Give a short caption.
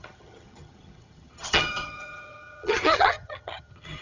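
Antique tower clock mechanism: light clicks.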